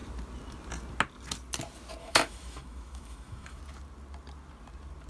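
A craft knife and a thin strip of plasticard roof tiles being cut and handled on a cutting mat: four sharp clicks and taps, starting about half a second in, the loudest near the middle, over a faint low hum.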